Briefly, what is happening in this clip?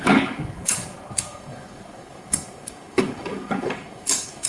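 Magnetic rings and 17 mm steel balls clicking together as they are pressed into a C60 football structure: about nine sharp metallic clicks at irregular intervals, with faint handling rustle between some of them.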